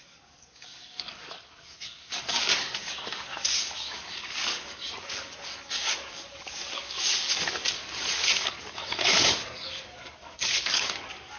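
Dogs tussling over torn brown paper: irregular crackling and rustling of the paper and scuffling, starting about two seconds in, with one loud sharp burst near the end.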